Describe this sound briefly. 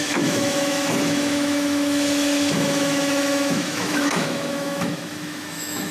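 CNC tube-bending machine working through a bend cycle on a steel tube: a steady hum from its drive, with sharp knocks and clanks as the clamps and bend die move.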